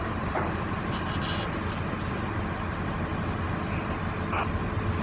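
Mobile crane's diesel engine running steadily, a low even rumble, with a few faint short high-pitched sounds over it.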